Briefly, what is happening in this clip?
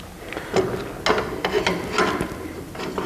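Light, irregular clicks and taps of the frame rods of a collapsible LED panel frame being slotted into the frame's end and center pieces.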